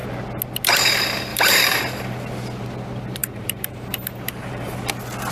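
A vehicle engine idling steadily. Two short scraping noises come about a second in, and a run of sharp clicks follows around the middle.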